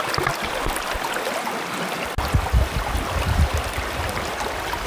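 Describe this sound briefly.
Limestone spring creek running steadily over a riffle, with occasional small splashes and knocks as a netted trout is handled and released in the water.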